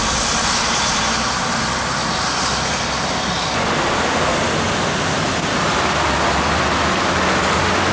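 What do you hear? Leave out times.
Street traffic on wet roads.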